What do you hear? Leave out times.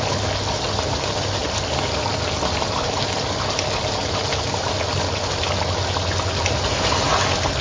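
Chicken karahi gravy bubbling and sizzling in a pan on a high gas flame, a steady crackling hiss.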